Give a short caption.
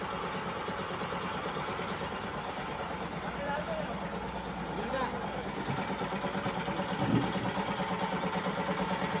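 Grain cutting machine (mush cutter) running steadily under load while processing grain.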